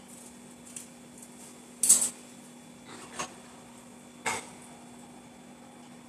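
Kitchen items being handled: a few sharp knocks and clinks, the loudest about two seconds in, then two lighter ones.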